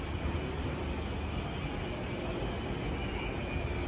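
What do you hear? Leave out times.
Electric articulated road tram standing at the platform: a steady hum and low rumble with a faint steady tone that does not change.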